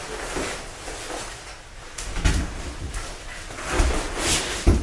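Rustling with several dull knocks and thumps, the loudest about two and a half, four and five seconds in.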